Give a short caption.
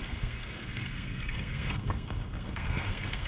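Wind rumbling on the microphone, with a few light clicks and knocks scattered through.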